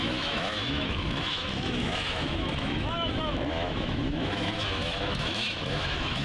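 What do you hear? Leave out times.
Several enduro motorcycle engines revving hard and unevenly, their pitch repeatedly rising and falling as the bikes climb over a tyre obstacle, with spectators' voices mixed in.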